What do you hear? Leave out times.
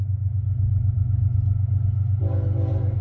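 An intermodal freight train led by GE ES44 diesel locomotives approaches at speed.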